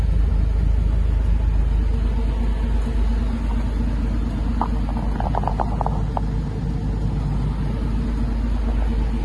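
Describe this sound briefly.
Forklift engine idling steadily, a low rumble heard from inside the cab.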